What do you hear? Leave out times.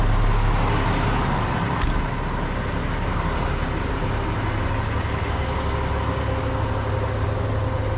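Peterbilt 337 tow truck's diesel engine running steadily while the truck is moved into position.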